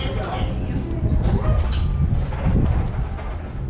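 Indistinct voices of people talking nearby, over a steady low rumble, with a few faint clicks.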